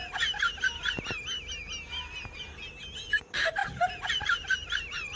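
High-pitched, rapid cackling in two bursts of about a second and a half each, one at the start and another about three and a half seconds in.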